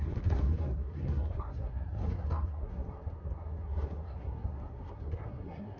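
Cabin noise on the lower deck of an Alexander Dennis Enviro500EV battery-electric double-decker bus in motion: a steady low rumble from the road and drivetrain, with passengers' voices over it.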